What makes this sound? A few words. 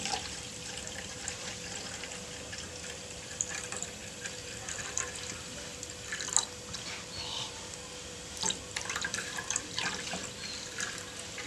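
pouring water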